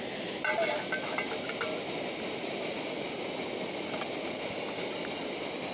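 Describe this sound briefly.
Camp cookware being handled: a metal spork stirring and scraping in an aluminium camp pot, with sharp clinks as pots and utensils knock together or are set down.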